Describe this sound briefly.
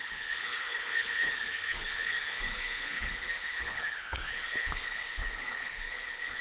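Eachine E011 micro quadcopter's four 7 mm coreless motors whining at a high, steady pitch in flight, the pitch wavering with throttle.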